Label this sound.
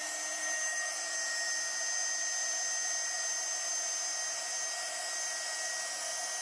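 heat gun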